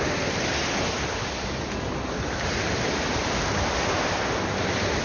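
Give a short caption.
Sea surf washing onto the shore in a steady rush, with wind buffeting the microphone.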